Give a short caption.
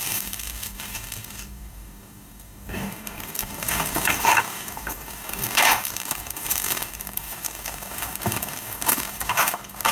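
Clear plastic bags crinkling and rustling in the hands as bagged parts are handled and unwrapped.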